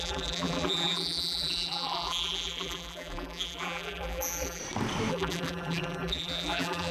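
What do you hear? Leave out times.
Indoor futsal play in a reverberant sports hall: a futsal ball being kicked and bouncing on the wooden floor in sharp knocks, players' shoes squeaking in short high chirps, and players calling out to each other.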